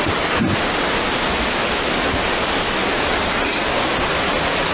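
Steady rushing of a creek and waterfall, an even hiss. One brief scuff stands out about three and a half seconds in.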